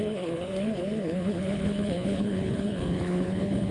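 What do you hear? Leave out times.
Motocross bike engine at race pace, heard from a helmet-mounted camera, its pitch rising and falling over and over as the rider opens and closes the throttle and shifts through corners and straights.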